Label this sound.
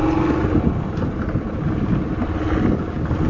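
motorcycle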